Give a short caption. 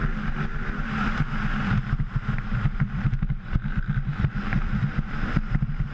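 Motocross bike's engine running hard at racing speed, picked up by a camera on the rider's helmet: a loud, steady drone broken up by constant jolts.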